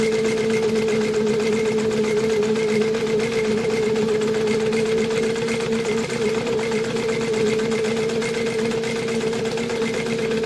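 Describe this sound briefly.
Sewing machine stitching seat-cover pieces in two long steady runs.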